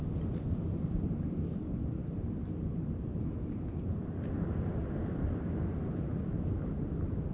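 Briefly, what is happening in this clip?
Steady low outdoor rumble throughout, with scattered light clicks and taps as small fishing tackle (pliers, a lure and its snap) is handled.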